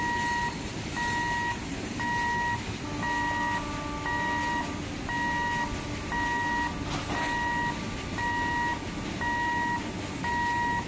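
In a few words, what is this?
freight train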